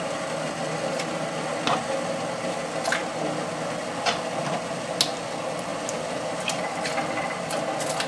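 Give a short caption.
Water boiling steadily in a stainless steel saucepan, with about ten short plops scattered through as strips of burbot are dropped into it one at a time.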